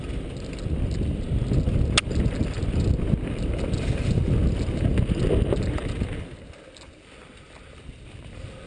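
Mountain bike ridden over a leaf-covered trail, heard from a camera on the rider: wind buffeting the microphone and the bike rattling over the ground, with a sharp click about two seconds in. The noise eases off about six and a half seconds in.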